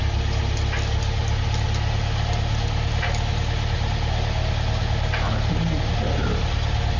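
2012 Toyota Tacoma pickup's engine idling steadily, with three short clicks about two seconds apart.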